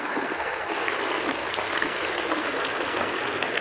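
Steady rushing of a flowing river, an even hiss with no break.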